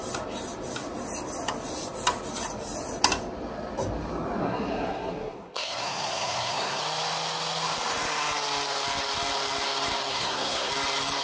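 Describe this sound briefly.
Abrasive rubbed by hand back and forth along a steel sword blade, with scattered sharp clicks.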